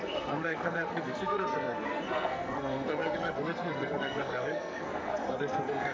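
A man talking into press microphones, with a crowd of people chattering behind him.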